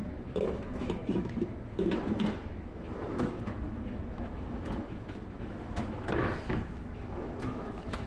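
Scattered knocks and clunks of modular kitchen drawers and cabinet doors being handled, the loudest about six seconds in, over a steady background noise.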